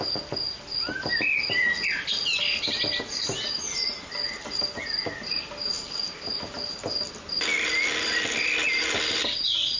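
Insect chirping in an even, unbroken pulse, with scattered bird chirps and light clicks and knocks; about seven and a half seconds in, a hiss rises for roughly two seconds.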